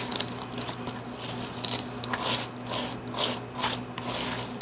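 A rubber spatula folds chocolate-and-peanut-butter-coated rice cereal squares in a stainless steel bowl, making soft, irregular crunching and scraping. A faint steady low hum runs underneath.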